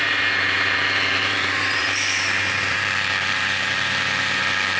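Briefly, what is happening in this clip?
Camera drone's electric motors and propellers running, heard from on board.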